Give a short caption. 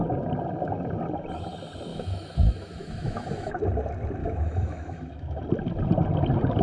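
A scuba diver's regulator breathing underwater.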